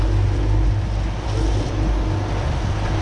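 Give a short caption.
Twin outboard motors running steadily under way, a constant low drone mixed with wind and water rushing past the hull.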